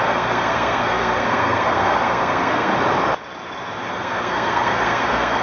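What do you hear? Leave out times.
Sightseeing boat's engine running steadily as the boat comes alongside the pier, with a loud rushing wash of water.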